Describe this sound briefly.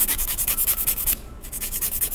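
Hand nail file filing the tip of a natural fingernail in rapid back-and-forth strokes, in short runs with brief pauses, shaping the nail to a pointed almond tip.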